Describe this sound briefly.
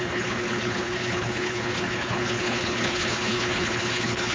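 A model train runs past, the wheels rolling on the track over a steady hum.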